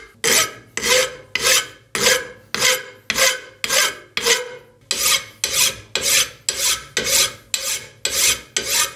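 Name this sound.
metal file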